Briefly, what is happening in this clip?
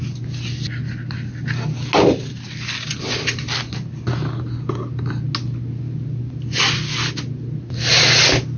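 Cardboard sword parts being handled and worked by hand.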